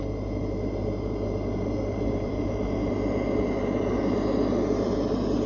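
1/14-scale RC dump truck driving closer over dirt, its engine sound running steadily with a thin high whine and getting a little louder as it comes near.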